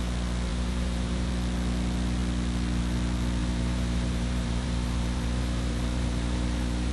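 Steady electrical hum, a stack of even low tones, over a constant hiss: the background noise of the recording, unchanging throughout.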